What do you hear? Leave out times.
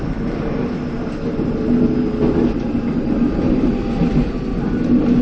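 Running noise of a JR Central 313 series electric train heard from its cab: a steady rumble of wheels on rail with a few brief clicks over rail joints and a faint whine above, as the train runs into a station.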